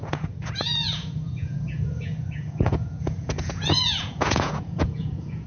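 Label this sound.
kitten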